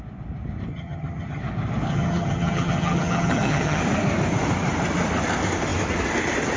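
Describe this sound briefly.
A passenger train's coaches pass close by at speed, their wheels running loudly over the track.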